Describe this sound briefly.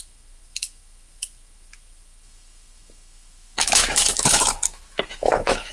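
Mostly near silence, broken by soft rustling of a picture book's paper pages being handled and turned.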